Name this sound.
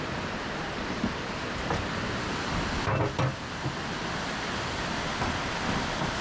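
goat, water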